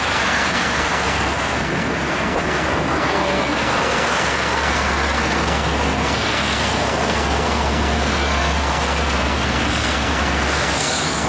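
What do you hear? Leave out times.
Heavy diesel trucks and motorcycles passing along a highway: a deep engine rumble with tyre noise.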